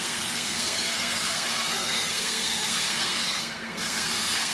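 Steady loud rushing hiss over the low hum of a fire engine's engine and pump running; the hiss drops out briefly about four seconds in.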